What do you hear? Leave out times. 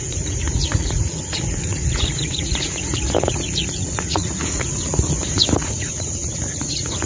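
Steady high-pitched chorus of insects droning without a break, with scattered light taps of footsteps on the concrete road.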